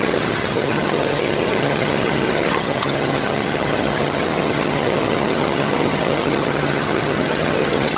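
Steady rush of fast-flowing creek water, with a single short knock about three seconds in.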